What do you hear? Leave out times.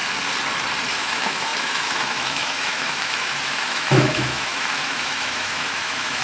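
Fish with tomato, onion and ginger sizzling steadily in a nonstick wok, with a few light knocks from the utensils.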